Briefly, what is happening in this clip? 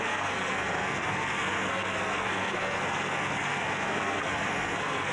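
Pool water spilling over a stone ledge in a row of small falls: a steady splashing rush of falling water.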